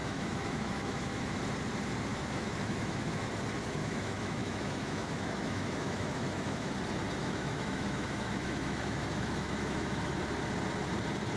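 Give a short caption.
Belt-driven rice mill machinery running steadily while milling dried paddy into rice, a loud continuous mechanical din with no pauses.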